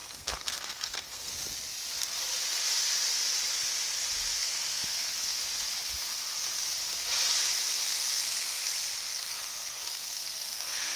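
Ground-beef smash-burger patties sizzling on a hot steel griddle as they are pressed flat under parchment paper with a foil-wrapped brick. A few clicks in the first second, then a steady sizzle that grows louder about seven seconds in and again near the end as more meat is pressed onto the steel.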